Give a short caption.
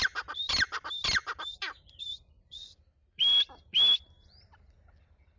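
Grey francolin calling.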